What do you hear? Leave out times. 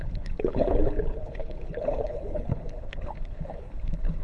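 Muffled underwater sound through a GoPro's waterproof housing: a steady low rumble of moving water with a wavering hum and many scattered sharp clicks.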